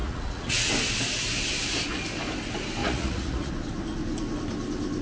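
Loud hiss of compressed air from a stopped local train, starting abruptly about a second in and dying away over the next couple of seconds, over the car's low rumble.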